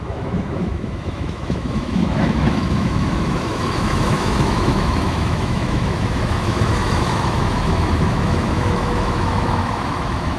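CrossCountry Class 170 Turbostar diesel multiple unit running past close by: underfloor diesel engines and wheels on the rails, growing louder about one and a half seconds in and easing off near the end.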